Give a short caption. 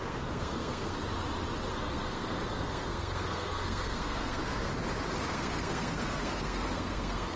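Ocean surf breaking and washing against rocks, with wind rumbling on the microphone.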